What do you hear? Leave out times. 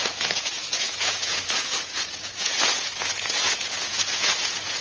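Dry fallen leaves crunching and crackling underfoot as a person and dogs walk through thick leaf litter, in a steady irregular run of crisp steps.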